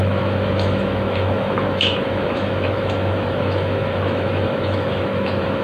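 Eating sounds: soft, irregular small clicks of chewing and picking at food by hand, one sharper click near the middle, over a steady low electrical hum.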